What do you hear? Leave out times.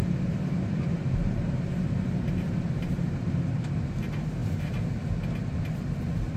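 Engine of a towbarless aircraft pushback tug running, heard from inside its cab as the tug moves up to the nose wheel.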